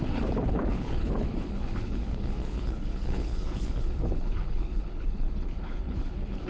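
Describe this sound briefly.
Loud, steady rumble of a bulk carrier ploughing through a rough sea, heaviest in the low end, with scattered knocks and rattles.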